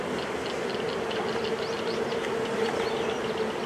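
Honey bees from an open hive buzzing in a steady, even hum of many bees: the sound of a strong, busy colony exposed during a hive inspection.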